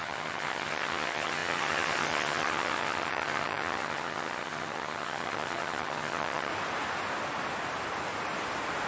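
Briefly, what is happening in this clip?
Wind blowing through a field of grass and flowers: a steady rushing hiss that swells and eases in four slow gusts.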